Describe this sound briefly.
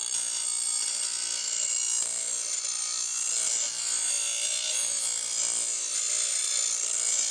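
Delta 6-inch bench grinder running with a steady motor hum while a steel lawn mower blade is sharpened on its wheel.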